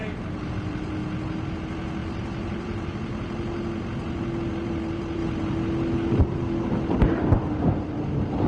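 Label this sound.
vehicle engine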